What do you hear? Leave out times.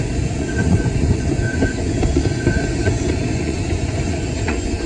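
Running noise inside the cab of the No 5 steam locomotive under way.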